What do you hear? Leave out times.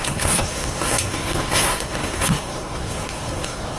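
Scattered sharp clicks and knocks over a steady hiss.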